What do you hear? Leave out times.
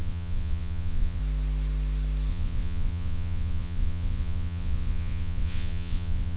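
Steady low electrical hum on the recording, with a few faint, scattered computer mouse clicks.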